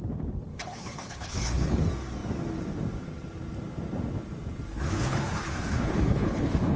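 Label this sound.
car engine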